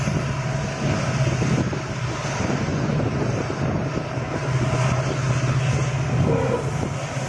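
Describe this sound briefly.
Passenger train coach running at speed, heard from the open doorway: a steady low rumble of wheels on rails.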